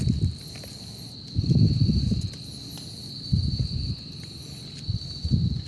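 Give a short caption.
Night insects shrilling steadily on one high pitch.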